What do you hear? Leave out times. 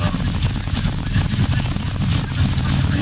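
Steady low rumble of a car's engine and running noise heard from inside the cabin while it creeps along in stop-and-go traffic.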